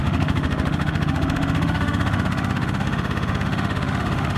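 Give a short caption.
Single-cylinder diesel engine of a two-wheel walking tractor running steadily with a knocking beat while it pulls a trailer of rice sacks through deep mud.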